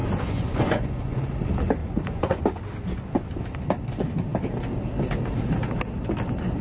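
Shinkansen bullet train heard from inside a passenger car: a steady low rumble of the train running, with scattered light clicks and knocks.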